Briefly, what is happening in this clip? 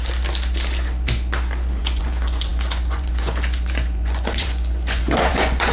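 Plastic wrapping on football trading-card packs crinkling and tearing in short crackles as the packs are opened by hand.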